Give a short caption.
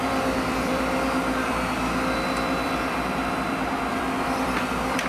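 Diesel engine of a tracked railway excavator running steadily, with a steady tone that drops out and returns a few times.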